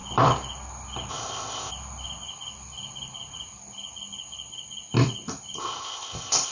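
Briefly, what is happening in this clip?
Flat screwdriver prying open the plastic shell of a micro USB cable connector: sharp plastic clicks.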